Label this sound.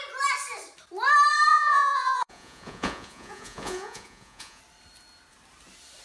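child voice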